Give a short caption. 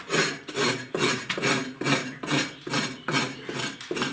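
The blade of a long-handled tool scraping and chopping old plaster off a wall, which has been wetted to keep the dust down.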